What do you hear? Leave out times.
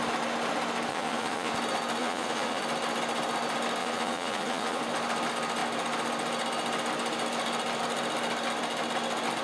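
Milling machine taking a cut across the top of a metal truck casting, a steady cutting noise over the constant hum of the machine.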